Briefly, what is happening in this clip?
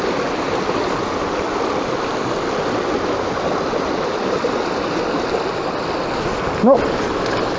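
Steady rush of river current flowing over rocks and through a riffle.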